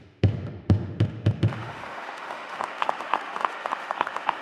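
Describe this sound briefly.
A handful of deep, sharp percussive hits, each dying away.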